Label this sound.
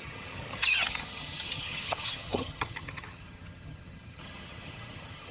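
car tyre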